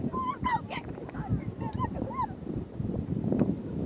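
Gulls calling: a quick run of short squawks in the first couple of seconds, over the low rush of surf.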